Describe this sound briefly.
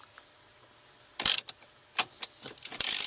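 Socket ratchet clicking as a steering column mounting bolt is loosened.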